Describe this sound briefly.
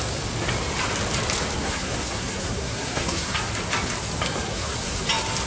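Empty covered hopper cars rolling slowly past on the rails: a steady low rumble from the wheels, with constant clicking and rattling and a few brief squeals.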